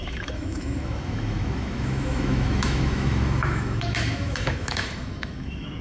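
Low steady room hum with a handful of light clicks and taps, starting about three seconds in and coming again near the end.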